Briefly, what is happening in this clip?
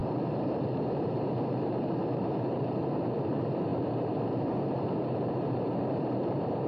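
Aircraft engine droning steadily and evenly throughout, with no breaks or changes.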